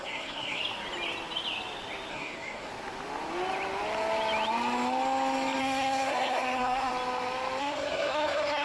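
Radio-controlled Icon A5 model seaplane in flight: a whining motor-and-propeller drone. It rises in pitch and gets louder about three seconds in as the plane comes in low, then holds fairly steady and steps up a little near the end.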